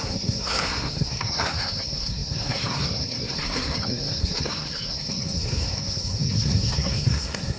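Outdoor lakeside ambience: an uneven low rumble under a steady high-pitched hiss.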